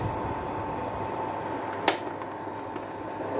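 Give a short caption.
Braun slide projector running, its cooling fan giving a steady whirring hum. Sharp clicks come from the projector as it is handled.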